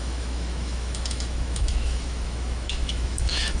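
A few faint, scattered computer mouse clicks over a steady low hum; a man's voice begins right at the end.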